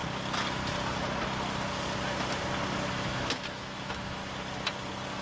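Gasoline power unit of a hydraulic rescue tool running steadily, with a few sharp metallic clicks and knocks over it, the sharpest about three and a half seconds in.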